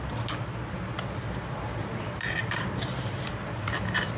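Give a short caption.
Small metal tools clicking and clinking against phone parts during a phone repair, over a steady low hum.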